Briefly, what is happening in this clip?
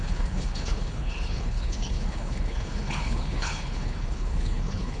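Footsteps on a tiled courtyard floor.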